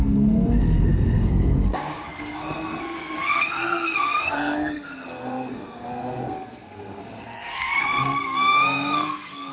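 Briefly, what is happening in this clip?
Nissan 370Z's 3.7-litre V6 revving up and down hard while the car drifts, with tyres skidding and squealing as it slides.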